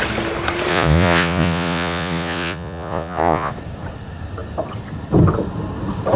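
Open-water ambience on a bass boat: wind and water noise around the hull, with a few scattered knocks and thumps.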